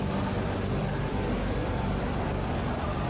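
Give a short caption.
Busy BTS Skytrain platform ambience: a steady low hum and rumble under a wash of crowd and machinery noise.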